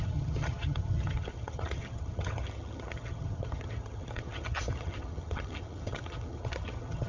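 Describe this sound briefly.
Footsteps on a wooden plank boardwalk, a steady walking pace of sharp knocks on the boards.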